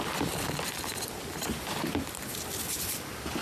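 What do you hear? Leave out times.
Hands crushing and crumbling reformed gym chalk and cornstarch powder in a bowl.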